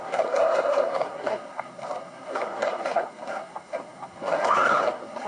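Electric sewing machine sewing a straight seam at a gentle pace through gathered fabric. Near the end the motor speeds up and slows again.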